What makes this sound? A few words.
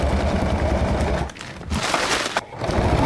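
sewing machine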